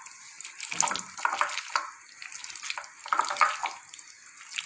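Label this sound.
hand mixing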